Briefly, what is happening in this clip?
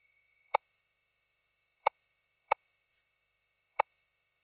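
Six sharp single clicks, irregularly spaced, with near silence between them: key clicks from the control panel of a GE Voluson ultrasound machine while a fetal measurement is taken.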